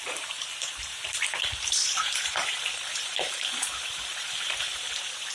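Soaked chana dal (split chickpeas) deep-frying in hot oil in a kadhai: a steady faint sizzle, broken by many small irregular pops and crackles.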